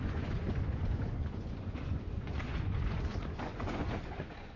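Mountain bike riding down a dirt trail: a steady low rumble of wind buffeting the camera microphone and tyres on the ground, with clattering from the bike jolting over bumps around two and a half and three and a half seconds in.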